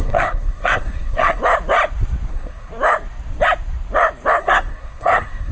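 Small dog barking repeatedly and high-pitched: about a dozen short, sharp barks, irregularly spaced and sometimes in quick pairs, with a brief pause midway.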